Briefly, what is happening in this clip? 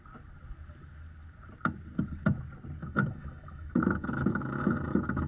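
Water rushing along the hull of a Beneteau First 337 sailing yacht under way, a steady low rush.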